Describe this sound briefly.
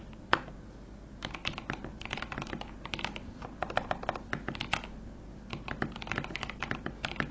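Typing on a Tofu65 custom mechanical keyboard built with lubed Yellow Milky switches on an aluminium plate, Staebies stabilizers and a microfiber cloth in place of case foam to cut rattle: dense runs of keystroke clacks broken by short pauses.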